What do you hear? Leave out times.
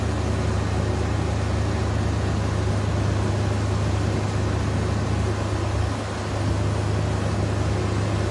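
Farm machinery running.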